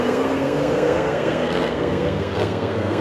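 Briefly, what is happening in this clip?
Sports car engines accelerating hard past, one after another, their revs climbing and dropping repeatedly as they shift up through the gears.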